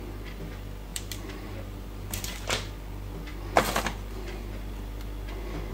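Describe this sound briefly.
Foil ground-coffee bags being handled and set down on a stove top: a few scattered crinkles and light taps.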